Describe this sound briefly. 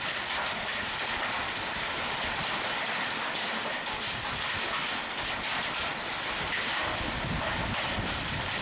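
Heavy rain falling steadily in a dense hiss.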